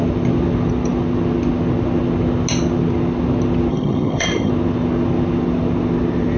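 Ice cubes in a tall glass clinking as cold brew coffee is poured over them: a light click early on, then two sharp clicks about two and a half and four seconds in, over a faint steady hum.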